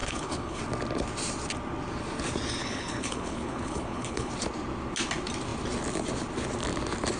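Cardboard shipping box being handled and opened by hand: scratchy rustling and scraping with a few sharp clicks scattered through.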